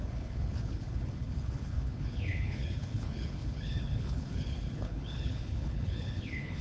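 High-pitched chirping animal calls, starting about two seconds in: short repeated notes and a couple of calls that sweep sharply downward. They sit over a steady low outdoor rumble.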